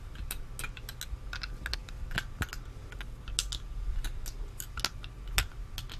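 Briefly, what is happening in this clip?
ASMR hand sounds: palms and interlocked fingers rubbing and pressing together right at the microphone, making a dense, irregular run of crisp little clicks and crackles.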